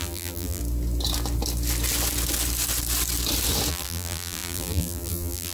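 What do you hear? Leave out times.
Plastic-gloved hands tossing and kneading garlic chives with sliced onion and chili-flake seasoning in a stainless steel bowl. The disposable gloves crinkle and the wet, seasoned leaves rustle and squish in repeated strokes, with short pauses between them and an occasional tap on the bowl.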